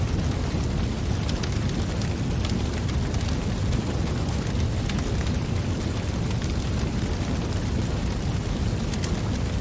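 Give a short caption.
Wood fire burning in a fire pit: a steady low rush of flames with frequent sharp crackles and pops scattered throughout.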